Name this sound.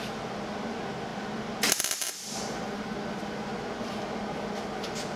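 MIG welder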